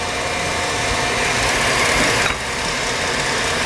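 Steady whirring of a small electric motor, which dips briefly about two and a half seconds in.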